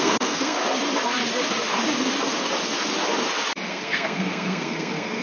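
A steady, loud hiss of wash-bay noise that drops abruptly to a quieter hiss about three and a half seconds in.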